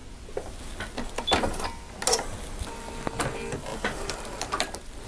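Light clicks and fabric rustling at a Bernina 770 QE sewing machine as the stitched fabric is drawn out from under the presser foot, with a short mechanical whir about three seconds in.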